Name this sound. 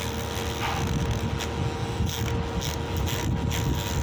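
small grinder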